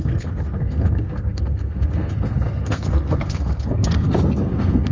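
A vehicle crawling slowly down a rocky off-road trail, heard from inside the cabin. There is a steady low rumble, with frequent irregular knocks and clatters as the tyres roll over rocks and the body jolts.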